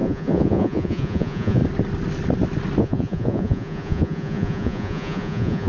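Wind buffeting the microphone: an uneven low rumble that gusts and flutters throughout.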